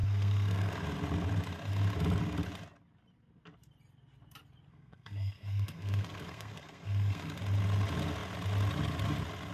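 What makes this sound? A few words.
sewing machine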